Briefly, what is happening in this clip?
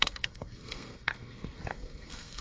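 Crossbow being cocked with a rope cocking aid: the rope and string slide and the bow rattles in irregular small clicks.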